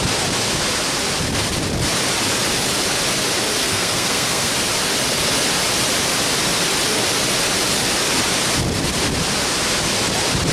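Devkund waterfall in heavy monsoon flow, close at hand: a steady, dense roar of falling water.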